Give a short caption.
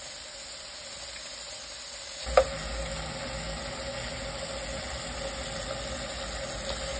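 Beef steak sizzling in a hot frying pan.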